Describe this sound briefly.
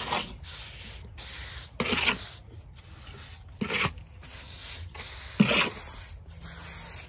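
A bare hand rubbing and smoothing the damp earth surface of a clay oven dome.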